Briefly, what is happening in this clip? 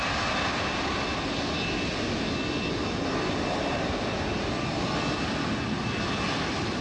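Airbus A320 jet engines spooling up to takeoff thrust.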